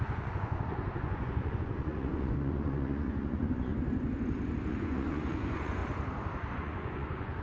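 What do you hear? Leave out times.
Bolliger & Mabillard hyper coaster train on an empty test run: a steady rumble from the steel track that swells and eases several times.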